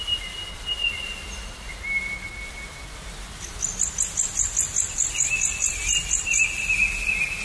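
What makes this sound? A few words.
birds and insect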